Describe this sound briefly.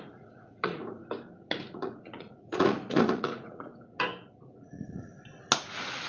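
Wooden spatula stirring and scraping pork trotters around a black wok, a run of irregular scrapes and knocks against the pan.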